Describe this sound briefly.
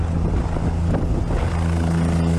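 Helicopter in flight heard from on board: a steady, loud drone of rotor and turbine with a deep, even hum.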